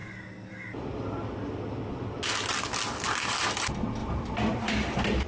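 Parchment paper crackling as it is handled and cut with scissors, a dense burst of crisp rustling and snips about two and a half seconds in, with a shorter burst of clicks near the end.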